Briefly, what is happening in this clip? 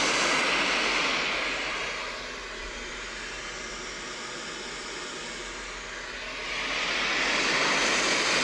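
White noise played from a phone's speaker, picked up by a condenser microphone as the phone is moved around it.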